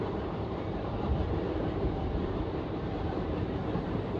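Passenger train coaches running along the track: a steady rumble of wheels on rails, heard from an open coach doorway.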